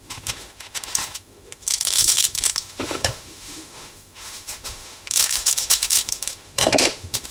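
Hockey card pack wrapper crinkling and tearing as a pack is taken from the box and opened: a short bout of crackling about one and a half seconds in, then a longer one from about five seconds in.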